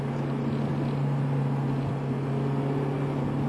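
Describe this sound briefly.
Car engine drone and road noise heard from inside the cabin while driving at about 40 mph.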